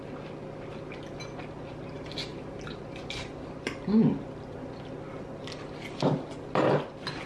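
Eating sounds: a metal fork clinking and scraping against a glass salad bowl, with scattered light clicks and two sharper knocks about six and a half seconds in. Short hummed "mm" sounds come twice, the second rising in pitch near the end.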